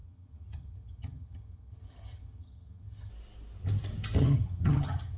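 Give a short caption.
Small clicks and taps of tools and parts being handled on a repair bench, over a steady low hum.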